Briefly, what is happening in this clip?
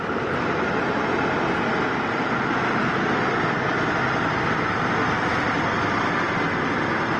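Diesel engines of semi-trucks running as tractor-trailers pull past at low speed, with tyre and road noise.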